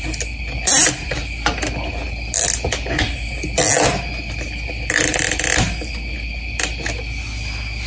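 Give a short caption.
Nylon zip tie being threaded through a bracket and pulled tight around a wiring loom: several short plastic rasps.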